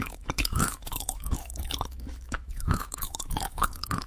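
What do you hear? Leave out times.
Close-miked eating of thick yogurt mixed with homemade granola: chewing with crunching, and a wooden spoon scraping inside a glass tumbler.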